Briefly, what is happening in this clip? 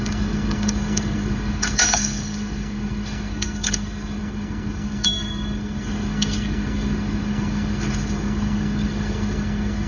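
Metal clinks and knocks as a parting-off tool is set and clamped in a lathe's four-way tool post: a few sharp clanks.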